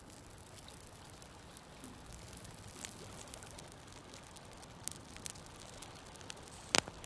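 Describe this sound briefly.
Wood campfire crackling: sharp pops and snaps over a faint steady hiss.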